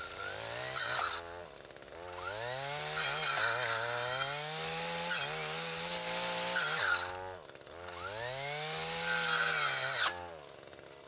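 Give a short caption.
Echo SRM-225 two-stroke trimmer engine revving up and falling back again and again as the circular saw blade mounted on it cuts into logs. Sharp cracks come from the blade biting the wood.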